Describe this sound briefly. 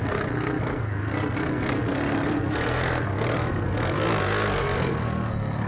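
Small motorcycle engines of a pit bike and a scooter running at speed.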